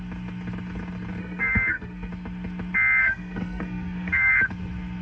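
Emergency Alert System end-of-message data bursts over a car radio: three short, buzzy two-tone bursts about a second apart, marking the end of the warning broadcast. A low steady hum runs underneath.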